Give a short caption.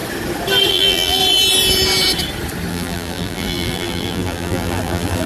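Outdoor street noise: vehicle engines running with voices in the background.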